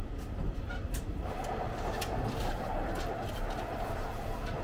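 Steady low rumble of a moving diesel railcar heard from inside the carriage, with a few light clicks over it.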